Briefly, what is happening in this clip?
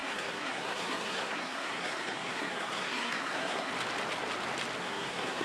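Steady splashing of water spilling over a fountain's ledge into a shallow pool.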